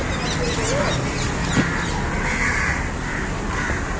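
Birds calling in garden trees, crows cawing several times among smaller chirps, over a steady outdoor background hum.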